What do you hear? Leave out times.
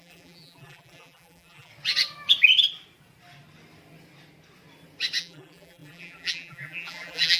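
Caged sooty-headed bulbul (kutilang) singing.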